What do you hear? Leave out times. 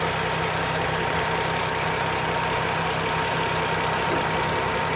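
Car petrol engine idling steadily after a repair, heard from just above the open engine bay.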